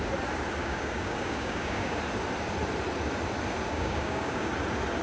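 Waterfall: a steady, heavy rush of falling water.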